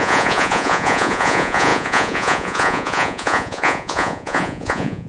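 Hands clapping in a quick run of claps that tapers off and stops near the end.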